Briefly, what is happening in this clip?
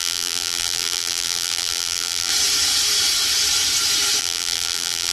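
Shower water running steadily: an even, unbroken hiss of spray.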